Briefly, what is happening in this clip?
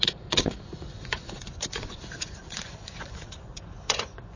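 Scattered sharp clicks and light clatter as hoses, clamps and fittings around a car's heater valve are handled in the engine bay, over a low steady rumble.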